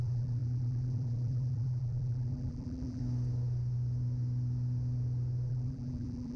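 Cabin drone of a twin-engine piston aircraft's engines and propellers on approach to land: a steady low hum with an overtone that slowly swells and fades about every second and a half.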